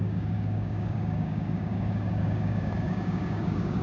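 Tow truck engine idling steadily with a low hum, getting slightly louder toward the end.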